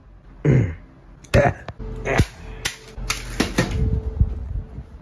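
A series of sharp, loud cracks: one at the very start, then about half a dozen more in quick succession between about one and a half and three and a half seconds in.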